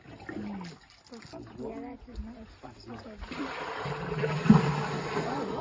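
African elephant drinking through its trunk: from about three and a half seconds in, a rising, gurgling rush of water that sounds just like a toilet being flushed.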